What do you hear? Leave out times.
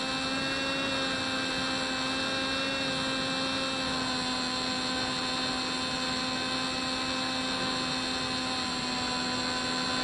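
Hubsan Spyhawk's electric propeller motor whining steadily, heard from the camera mounted on the plane.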